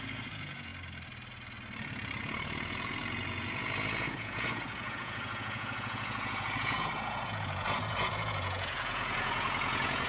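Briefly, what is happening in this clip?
International Harvester 644 tractor's four-cylinder diesel engine running as the tractor is driven.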